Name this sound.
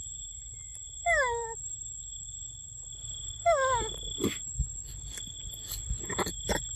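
monkey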